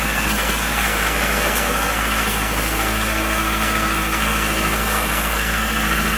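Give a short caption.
Compact tractor engine running steadily at an even speed while the front loader is worked, with a faint steady whine above the engine note.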